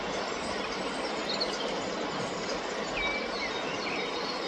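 Steady rush of flowing river water, with a few short, high bird chirps over it.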